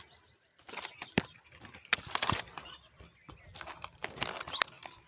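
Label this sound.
twigs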